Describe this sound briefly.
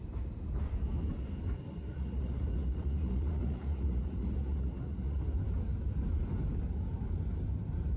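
R160 subway train pulling out of an elevated station and running away along the steel viaduct.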